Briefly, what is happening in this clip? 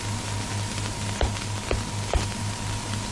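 Steady hum and hiss of an old film soundtrack.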